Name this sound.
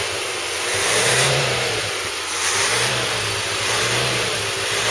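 car engine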